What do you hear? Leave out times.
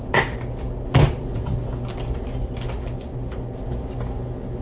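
Light clicking and tapping from hands handling things at a desk, over a low steady hum.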